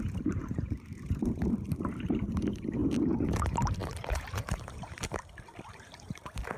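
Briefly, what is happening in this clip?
Water sloshing and knocking around a phone in a waterproof case as it moves through the sea and breaks the surface.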